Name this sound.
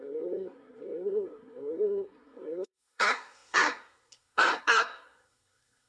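crow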